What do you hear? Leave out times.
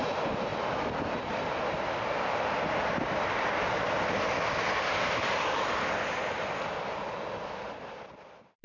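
Boeing 747-400ER's four General Electric CF6 turbofans on landing approach, a loud, steady jet engine noise.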